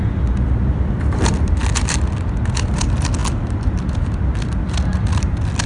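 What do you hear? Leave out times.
A 3x3 Rubik's cube being turned quickly by hand during a timed solve: runs of rapid plastic clicking and clacking as the layers are twisted, in clusters broken by short pauses, over a steady low rumble.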